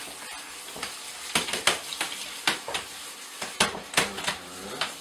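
Handheld shower spraying water over a wet orangutan in a bathtub: a steady hiss of spray with many short splashes throughout.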